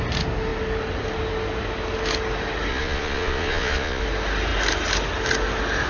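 Aero L-159A Alca's single turbofan jet engine running through its landing roll-out, a steady rumble with a steady mid-pitched tone in it. A handful of short sharp clicks sound over it, about five in all, three of them close together near the end.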